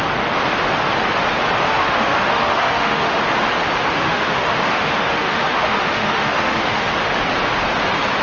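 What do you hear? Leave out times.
Steady rain and wind noise.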